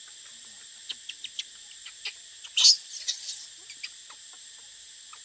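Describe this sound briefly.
Steady high-pitched insect drone of forest insects.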